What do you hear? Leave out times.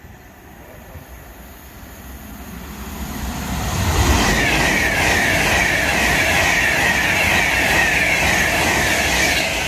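Two trains passing at speed on the main line, one after the other.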